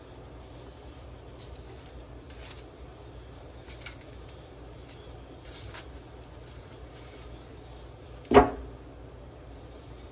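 Knife peeling a ripe plantain by hand: faint scraping and a couple of light clicks, then one loud, sharp knock about eight and a half seconds in.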